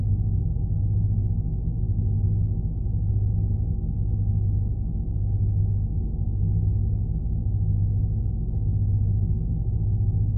Drone sound recorded with Lome Geofone, placed outside on a large contanier (placed on the beach) with an activ pump inside. Øivind Weingaarde.
Region Midtjylland, Danmark, 27 September 2022